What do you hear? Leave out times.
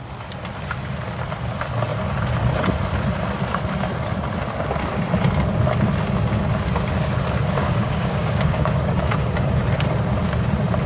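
A utility cart driving along a dirt track.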